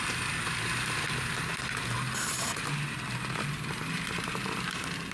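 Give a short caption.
Die-cast toy police car pushed by hand along a wooden floor, its small wheels and running gear making a steady rolling rush.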